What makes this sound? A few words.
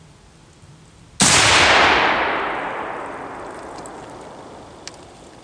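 rifle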